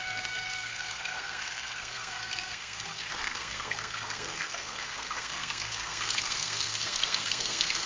People have nightmares sometimes. For example dreaming about a stranger, who tries to get into their apartment the whole night. Then you don know if it was a bad dream or reality. If you\ll find old abandoned photographs in the frames in the street, you will take them and hang them up on the wall. Then you can be sure, that you will get the dreams of new visitors, whose portraits are hanging on the wall. Or you will dream about their death. Ive put on such photographs on the wall and somebody is now moaning in the bathroom.
Prague, Czech Republic, 14 August 2009